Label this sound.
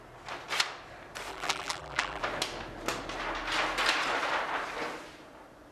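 paper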